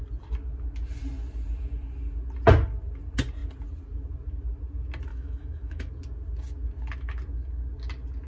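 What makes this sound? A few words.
coffee machine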